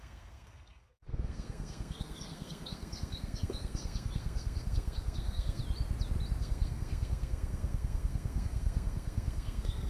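A small songbird singing a fast run of high chirps, then a few more near the end, over a steady low wind rumble on the microphone. The sound drops out briefly about half a second in.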